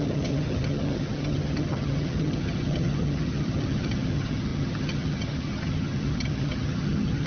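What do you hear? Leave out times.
Steady rain with rolling thunder.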